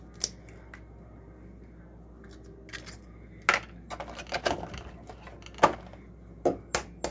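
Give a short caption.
Raw eggs being cracked open by hand and the shells pulled apart: a string of sharp taps and shell cracks that come in several bunches.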